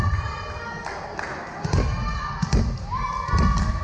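A volleyball bounced on a hardwood gym floor, about four dull thuds at uneven intervals, the hall adding a slight echo. Girls' voices call out between the thuds.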